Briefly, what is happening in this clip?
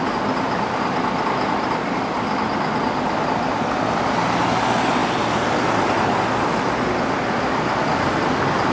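Steady road traffic with buses running.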